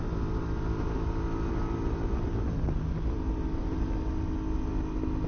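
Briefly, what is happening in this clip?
Engine of a 1982 Honda Silver Wing, a 500 cc 80-degree V-twin, running steadily at highway cruising speed, with wind rushing over the microphone.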